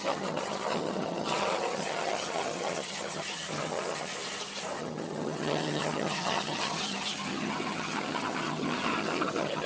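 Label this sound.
pressure washer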